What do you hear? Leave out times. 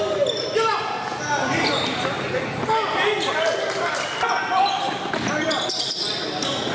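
Basketball bouncing on a hardwood gym court during play, with players' voices calling out, all echoing in a large gym hall.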